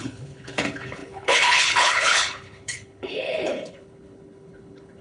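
Stainless-steel idli plates and steamer pot clattering and scraping against each other as the stacked plates are lowered into the idli cooker and the lid is set on. The loudest clatter comes between about one and a half and two and a half seconds in, with a shorter one a second later.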